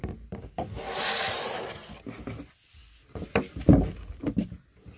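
Light knocks and taps of small miniature village houses being handled and set down on a tabletop, several in a row from about halfway through, after a soft rustling hiss near the start.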